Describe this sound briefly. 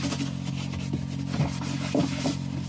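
Paper towel rubbing and wiping across the wet plastic case of a lithium battery, drying it off.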